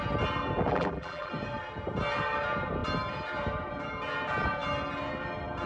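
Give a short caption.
The old bells of Split Cathedral's bell tower, cast partly by De Poli and partly by Cukrov, ringing together in a full peal. Many strokes overlap irregularly over a long, steady ringing hum.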